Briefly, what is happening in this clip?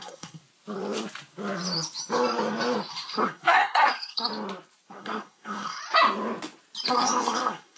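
Cavalier King Charles spaniel play-growling over and over in short runs while tussling with a toy, breaking into a few sharp barks.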